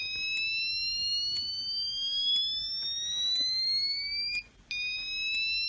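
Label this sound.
alarm speaker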